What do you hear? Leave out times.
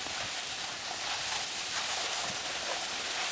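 Steady rushing hiss of a snowboard sliding over snow, mixed with wind, swelling and fading.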